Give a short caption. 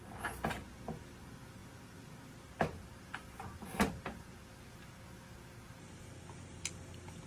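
Light clicks and clinks of kitchenware, with a run of quick clicks and one louder knock.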